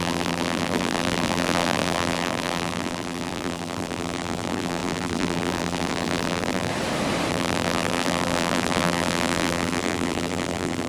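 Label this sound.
ocean waves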